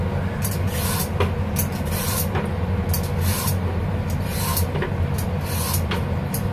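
Vegetable peeler scraping down a raw carrot in quick repeated strokes, about two a second, over a steady low hum.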